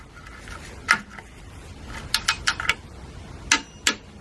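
Torque wrench on a car's oil sump plug being tightened to 30 Nm, making sharp single clicks: one about half a second in, a quick run of four about two seconds in, then two more.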